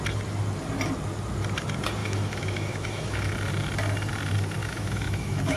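Breaded fish cutlets shallow-frying in hot oil in a pan, making a steady sizzle with a few light clicks, over a low steady hum.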